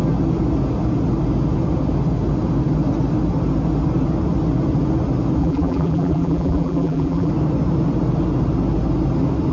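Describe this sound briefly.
Steady cabin noise of a Boeing 737-700 in flight, heard inside the cabin: the CFM56-7B turbofan's drone mixed with rushing airflow, low-pitched and unchanging throughout.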